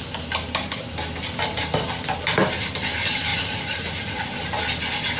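Chopped garlic sizzling in oil in a nonstick frying pan, stirred with wooden chopsticks that tap and scrape against the pan. One louder knock about two and a half seconds in.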